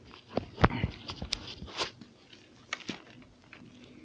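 Handling noise: scattered light knocks, taps and rustles as a handheld camera and a food container are moved about, with one sharper knock about a second in.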